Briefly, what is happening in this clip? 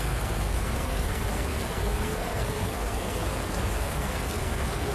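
Steady, even rain falling without let-up.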